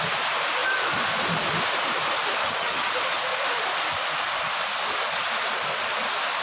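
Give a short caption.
Heavy rain pouring steadily onto trees, leaves and garden, an even hiss.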